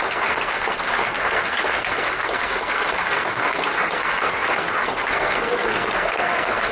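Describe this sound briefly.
Audience applauding steadily, a dense patter of many hands clapping, with a few voices calling out.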